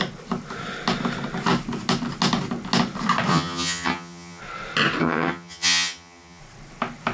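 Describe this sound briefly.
Screwdriver turning small screws out of a desoldering gun's plastic housing, with irregular sharp clicks and clinks as the little metal screws are set down on a wooden desk and the plastic shell is handled.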